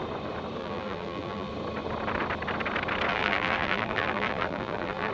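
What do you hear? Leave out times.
Motorcycle engine idling.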